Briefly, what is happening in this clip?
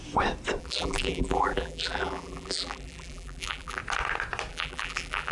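Mechanical keyboard keys pressed in quick flurries close to the microphone.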